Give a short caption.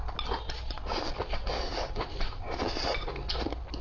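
Close-miked chewing and crunching of mouthfuls of braised chicken offal and rice, with a constant run of sharp mouth clicks and crackles.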